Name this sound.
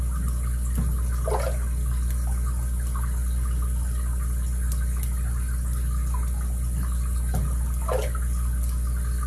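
lock pick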